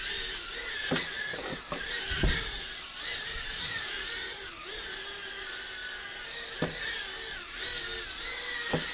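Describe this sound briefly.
Holy Stone HS210 mini quadcopter hovering and drifting about, its four small motors and propellers giving a steady high whine whose pitch wavers as the motors keep adjusting. A few sharp clicks are heard along the way.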